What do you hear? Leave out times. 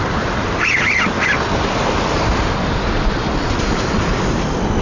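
Wind buffeting the microphone over the wash of surf.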